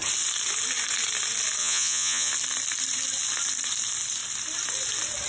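Chilean sea bass fillet laid skin side down in very hot oil in a pan: the oil starts sizzling suddenly as the fish goes in, then keeps frying steadily as the skin sears.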